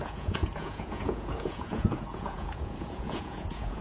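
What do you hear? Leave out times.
Puppies suckling from their mother dog: irregular wet smacking and clicking of nursing mouths.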